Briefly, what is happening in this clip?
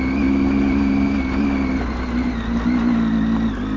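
Triumph Tiger 800 XCx's three-cylinder engine running as the motorcycle rides a dirt road. The note holds steady.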